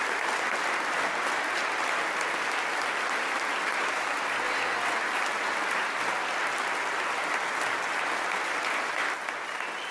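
Large audience applauding: dense, steady clapping that thins slightly near the end.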